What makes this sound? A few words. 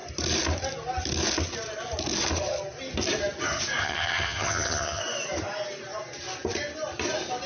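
knife chopping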